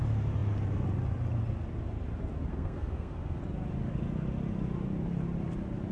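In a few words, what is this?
vehicle engine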